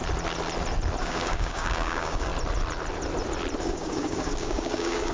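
Agricultural spray helicopter with a two-bladed main rotor lifting off and climbing away, its rotor beating steadily over the engine's running.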